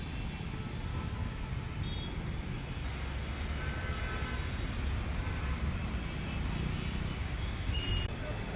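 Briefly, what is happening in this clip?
Road traffic on flooded city streets.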